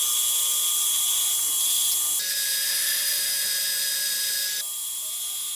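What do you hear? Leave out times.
Metal lathe cutting a brass workpiece.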